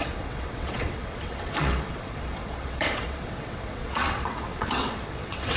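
Scattered light clicks and taps of small objects handled on a table, about five spread over six seconds, over a faint steady low hum.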